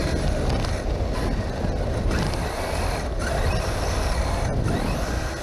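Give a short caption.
Arrma Fireteam 1/7 RC truck's brushless electric motor whining up and down as it drives over loose dirt and rock, with tyres scrabbling and spraying dirt.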